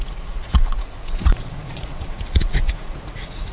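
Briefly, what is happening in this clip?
Carving knife shaving a wooden scoop by hand: a run of short, irregular slicing strokes, with an occasional sharper click as a chip breaks away.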